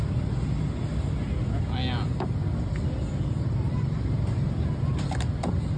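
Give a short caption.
Steady low rumble of road traffic.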